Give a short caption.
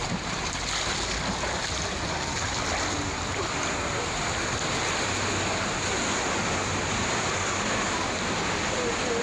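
Steady rush and slosh of lazy-river water moving close to the microphone, an even, unbroken wash of noise, with some wind on the microphone.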